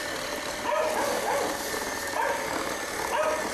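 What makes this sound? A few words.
dog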